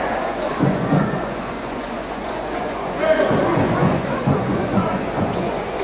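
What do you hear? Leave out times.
Indoor pool hall ambience during a water polo match: faint, distant voices and shouts over low splashing of swimming players, quieter than the commentary around it.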